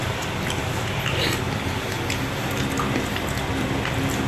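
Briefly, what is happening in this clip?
Soft squishing and a few small clicks of cooked lobster shell and meat being picked apart by hand, with chewing.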